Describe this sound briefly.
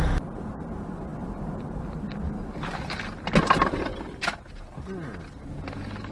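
Car driving.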